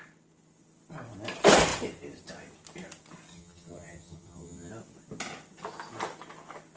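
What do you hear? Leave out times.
Hands and a screwdriver working on the fork arm of a Meade LX90GPS telescope: two light clicks.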